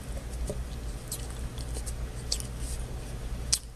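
Felt-tip marker drawing short dashes on paper: a scattered series of brief, light scratchy squeaks, over a steady low hum.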